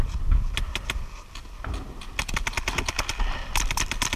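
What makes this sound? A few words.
paintball marker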